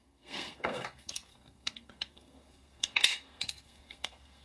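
Adjustable steel spanner and grips clinking and scraping against the metal body of a Graco Cleanshot shut-off valve as a nut is worked loose: a scatter of light metallic clicks and a couple of short scrapes, the sharpest clicks about three seconds in.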